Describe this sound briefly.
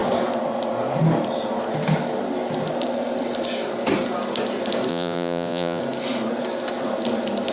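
Eggs sizzling on the perforated pan of a Pizzazz rotating pizza oven, over a steady low hum with scattered small clicks and crackles.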